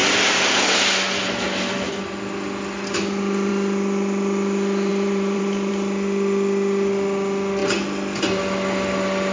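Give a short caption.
Bending press machine running with a steady, loud motor hum. Short hissing surges come a few times.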